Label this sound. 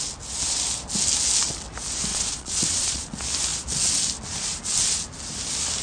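brush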